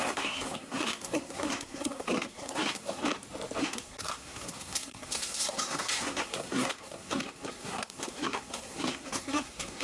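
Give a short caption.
Close-up biting and chewing of a slab of chalk: a continuous dense crunching and crackling in a steady chewing rhythm.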